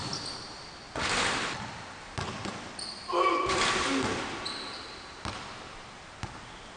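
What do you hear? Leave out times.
Basketball bouncing on a hard indoor court: about six separate bounces spread out, not a steady dribble, with short high squeaks of sneakers on the floor.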